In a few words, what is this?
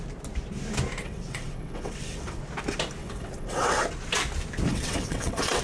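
cardboard box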